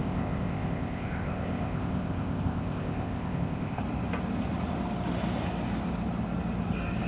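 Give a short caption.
JCB 3DX backhoe loader's diesel engine running steadily as the backhoe digs, with a faint higher whine that comes and goes and a few faint knocks.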